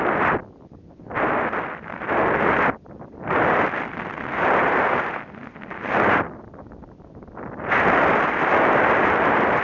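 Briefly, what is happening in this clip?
Wind buffeting a helmet-mounted camera's microphone and the hiss of sliding through powder snow during a fast downhill run.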